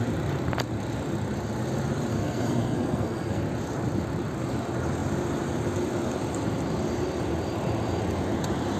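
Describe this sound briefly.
Street traffic and riding noise heard from a moving bicycle.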